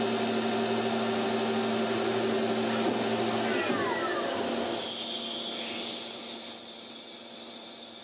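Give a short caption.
Miyano BNA42MSY twin-spindle CNC lathe machining a part: a steady spindle and cutting whine, with the pitch sweeping up and down several times as the spindles change speed.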